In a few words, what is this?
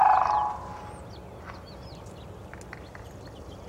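bird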